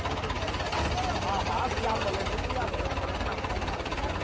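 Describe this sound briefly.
Steady low diesel engine rumble of a mobile crane running while it holds a suspended load, under the chatter of a crowd.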